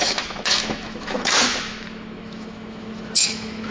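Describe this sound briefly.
Scattered clicks, knocks and short scraping rustles from tools and metal parts being handled while fitting a diesel heater's exhaust pipe.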